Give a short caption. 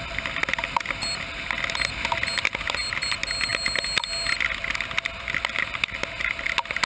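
Steady rushing wind across a skydiver's camera during a descent under canopy in rain.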